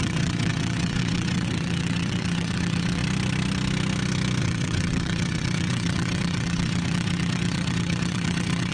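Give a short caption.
Small outrigger fishing boat's engine running at a steady cruising speed, with water and wind rushing past the hull.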